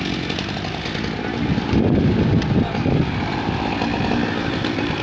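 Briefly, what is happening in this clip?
Chainsaw cutting felled linden trunks.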